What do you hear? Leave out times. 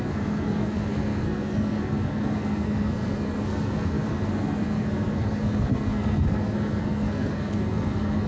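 Scania P380 vacuum excavator truck running steadily with a steady hum, its hydraulics driving the suction boom as it swings under radio remote control.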